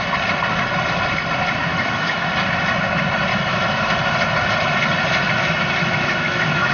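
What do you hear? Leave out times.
Steam locomotive hauling a passenger train at speed: a steady running sound that swells as the train draws near.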